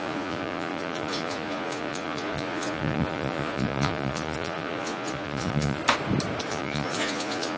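Light taps of one paintbrush knocked against another to spatter white paint dots for stars, a run of duller knocks in the middle, among scattered sharp little clicks over a faint steady hum.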